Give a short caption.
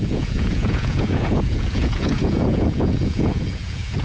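Wind rushing over the microphone of a mountain bike descending a rough downhill trail, with frequent knocks and rattles from the bike over the ground.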